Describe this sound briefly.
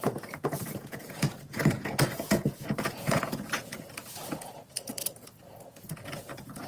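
Small scattered clicks, taps and scrapes of hands working an old outlet off its wires: a small screwdriver pushed into the push-in wire releases, with the plastic outlet and copper wires being handled.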